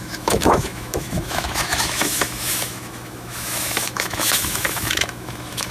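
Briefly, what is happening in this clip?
Sheets of patterned scrapbooking paper being handled and turned over: soft rustling and crinkling with scattered light taps.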